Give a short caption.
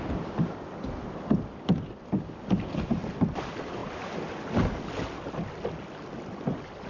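Ocean surf breaking and washing around a fishing kayak as it is pushed out through the waves, with splashes and wind buffeting the microphone.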